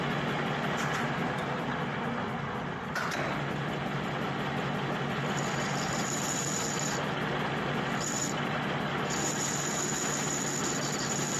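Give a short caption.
Engine lathe running steadily, the spindle and gearing humming as a bush is turned in the chuck under hand feed.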